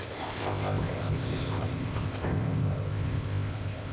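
A steady low motor hum that sets in about a second in, under kitchen noise with a few sharp metallic clicks and indistinct background voices.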